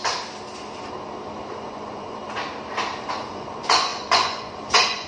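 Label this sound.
metal knock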